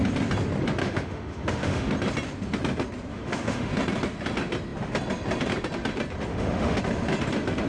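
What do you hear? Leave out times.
Mixed freight train cars rolling past close by: steel wheels clickety-clacking over the rail joints in a steady stream of knocks and rattles over a continuous rumble.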